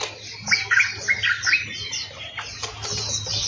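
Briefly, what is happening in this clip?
Several caged songbirds chirping and singing together: a dense, unbroken chorus of quick, high, sweeping notes from many birds at once.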